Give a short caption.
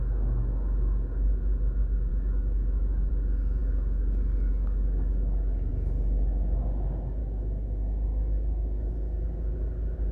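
Street traffic: a steady low rumble of vehicles on a wide road.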